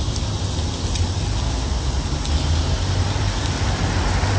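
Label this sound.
frying meat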